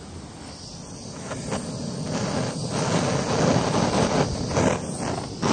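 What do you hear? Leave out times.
Wood fuel burning in a homemade top-lit tin-can gasifier stove as it catches and flares up.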